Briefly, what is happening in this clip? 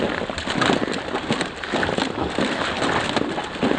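Water splashing and sloshing as a swimmer paddles with his hand and kicks his feet, a continuous run of small splashes.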